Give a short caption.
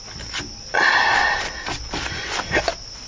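Paper towel rubbing over the cast-aluminium casing of an Eaton M112 supercharger, with two rasping wipes.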